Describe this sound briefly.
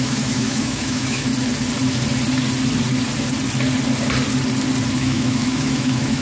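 Chicken, onions and green peppers frying in a bubbling sauce in a granite-coated pan, a steady sizzle with a low hum underneath. A few light clicks come through now and then.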